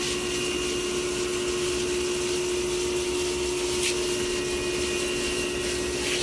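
Steady motor hum with an even hiss and one held tone, with a couple of faint clicks about four and six seconds in.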